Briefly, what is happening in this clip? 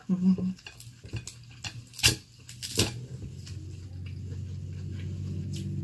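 Dungeness crab shell cracked apart by hand.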